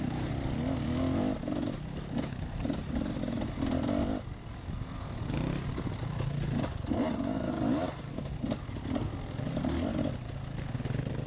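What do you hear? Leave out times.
Enduro dirt bike engine being ridden off-road, revving up and down with the throttle.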